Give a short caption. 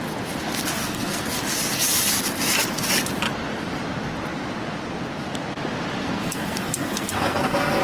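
Steady rushing outdoor noise with scattered crackles.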